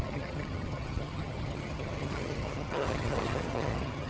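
High-reach demolition excavator working on a concrete building, with a steady low rumble. About three seconds in comes a clattering burst of about a second, typical of concrete breaking and debris falling.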